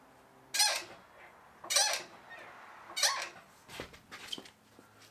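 A Craftsman two-ton hydraulic floor jack being pumped to lift the truck's front corner: three squeaky handle strokes about a second apart, then two weaker ones.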